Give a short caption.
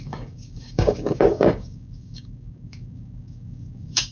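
Handling noise from a small folding knife and other pocket items being picked up and set against each other.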